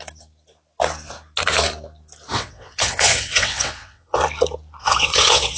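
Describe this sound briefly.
Mussel shells crunching and clattering in irregular bursts as they are gathered by hand into a bag.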